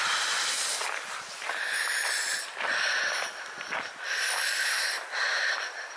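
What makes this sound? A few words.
breathing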